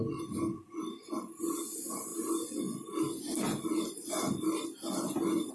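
Wooden spatula stirring thick custard in a steel saucepan: faint, irregular soft scrapes and knocks against the pan, one or two a second.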